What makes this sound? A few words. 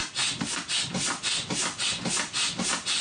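scraping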